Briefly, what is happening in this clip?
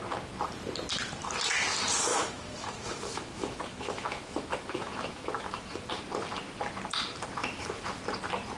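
Close-miked mukbang eating sounds: wet chewing and lip-smacking on soft meatballs (bakso) and rice vermicelli in spicy broth, with a few longer slurps of the noodles.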